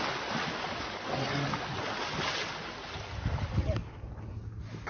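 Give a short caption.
Rushing, splashing river water as elephants wade through it, with wind buffeting the microphone.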